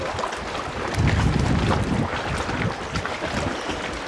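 Wind rumbling on an outdoor microphone, in uneven low gusts that swell about a second in and ease off again.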